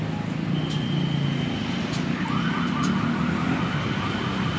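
Steady background traffic hum. From about two and a half seconds in, a siren-like warbling tone repeats about five times a second above a thin, steady high whistle.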